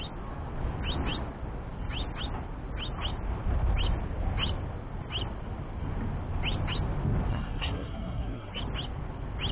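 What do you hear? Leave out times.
House finch fledgling begging.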